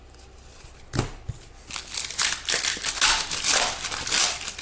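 Trading cards and a foil card-pack wrapper being handled: a string of short crinkling rustles and small clicks.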